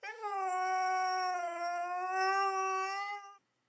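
A Siberian husky howling: one long note held at a nearly steady pitch for over three seconds.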